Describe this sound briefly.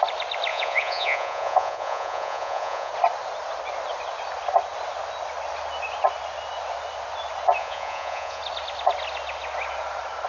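Dawn birdsong chorus: songbirds trilling and calling over a soft hiss.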